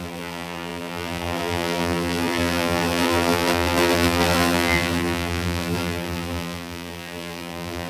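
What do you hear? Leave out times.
Sea surf breaking and washing up on a sandy shore against boulders.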